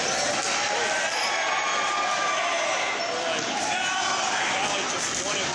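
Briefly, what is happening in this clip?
Dodgeball game in a large gym: many players shouting calls to one another in a steady din, with dodgeballs bouncing and slapping on the hard floor, all echoing in the hall.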